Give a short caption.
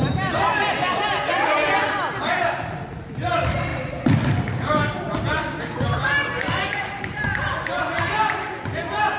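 Basketball dribbling on a hardwood gym floor, with the voices of players, coaches and spectators throughout, all echoing in the large gym.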